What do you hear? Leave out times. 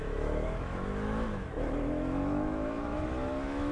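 KTM Duke 250's single-cylinder engine accelerating hard through the gears. Its pitch climbs.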